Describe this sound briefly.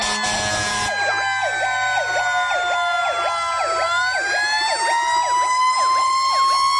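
Several fire truck sirens sounding at once as the trucks pass: slow wails that fall and rise, overlapping with stretches of fast yelping sweeps.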